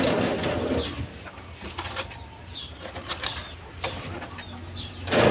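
Rustling and a few light knocks as eggs are set onto the wooden shelves of a homemade incubator, with birds calling in the background.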